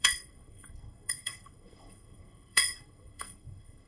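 A metal spoon clinking and scraping against a glass bowl while a cheese-and-onion stuffing is stirred: a few separate short clinks, the loudest about a quarter second in and near three seconds.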